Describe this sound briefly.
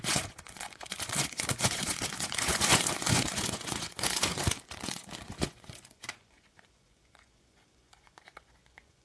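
Clear cellophane wrapper crinkling and tearing as it is peeled off a small cardboard gum-pack prank toy.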